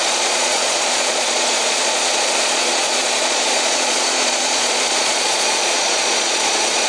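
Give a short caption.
A 4-by-24-inch belt sander with a 120-grit belt runs steadily while the steel bevel of an old chisel is ground against it, a constant grinding hiss over the motor's hum.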